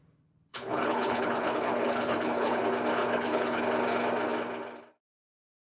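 Electric drill running at a steady speed, drilling out the front-sight pin in a revolver's barrel. It starts suddenly about half a second in and runs for about four seconds before cutting off.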